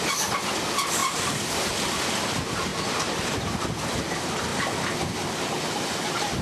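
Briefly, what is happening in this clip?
Covered hopper wagons of a freight train rolling past at speed.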